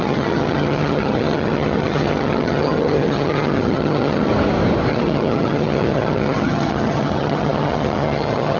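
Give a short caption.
Steady hum of indoor background noise with indistinct voices talking, none of them close or clear.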